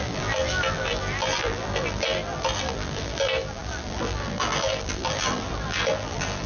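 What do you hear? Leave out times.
Two metal spatulas scraping and clanking on a large flat steel griddle as pad thai noodles are stir-fried, with a steady sizzle underneath.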